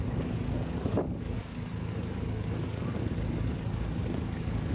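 Small engine of an open vehicle being ridden, running with a steady hum under wind rushing across the microphone. The rush briefly drops about a second in.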